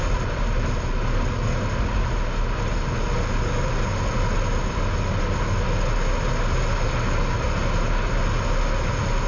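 Steady road noise of a car being driven: tyre and wind noise with a low rumble, unchanging throughout.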